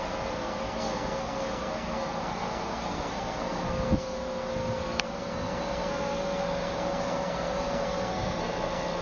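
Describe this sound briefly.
PATCO rapid-transit train running into the station, getting louder as it comes alongside the platform.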